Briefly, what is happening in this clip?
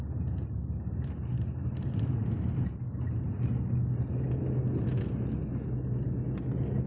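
Cabin noise of an airliner rolling down the runway after touchdown: a steady low engine drone over the rumble of the wheels, with a few short rattles and knocks.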